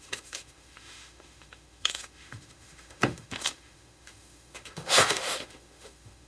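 Trading cards and their packaging handled on a tabletop: a few short clicks and rustles, the loudest a half-second rustle about five seconds in.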